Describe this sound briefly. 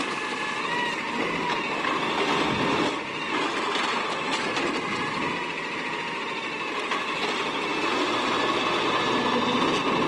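Peterbilt 320 refuse truck's engine running as it pulls up and stops, its pitch sliding as it slows.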